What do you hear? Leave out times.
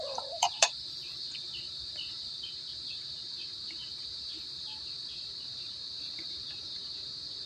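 Steady, unbroken high-pitched insect chorus, with faint scattered ticks from two kittens eating wet tuna out of a metal dish.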